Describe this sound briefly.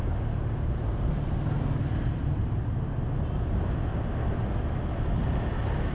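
Steady rumble of a moving vehicle travelling along a paved road, even and unbroken throughout.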